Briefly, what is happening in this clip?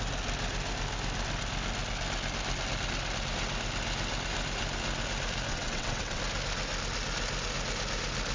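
1942 Farmall Model A tractor's four-cylinder gasoline engine running steadily, close by, with a deep even throb.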